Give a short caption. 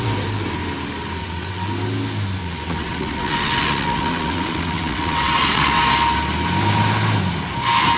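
Old bonneted lorry's diesel engine running and revving up and down a few times as the truck is manoeuvred, turning on a dirt road, with a few short hissing bursts in between.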